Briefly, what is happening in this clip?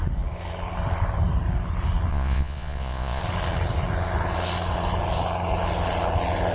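Boeing 757 freighter's twin turbofan engines at climb power as the jet climbs away: a loud, steady rumble with whining tones that sweep slowly downward.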